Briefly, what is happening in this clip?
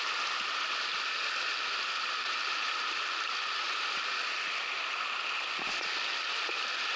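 A shallow river rushing over rocky riffles: a steady rush of water.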